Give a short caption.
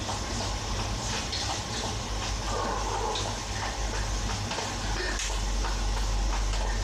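Indoor spin bike being pedalled hard: faint, uneven ticks and clicks from the bike over a low steady hum.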